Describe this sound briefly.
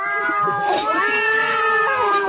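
Cat yowling in three long, wavering calls with short breaks between them.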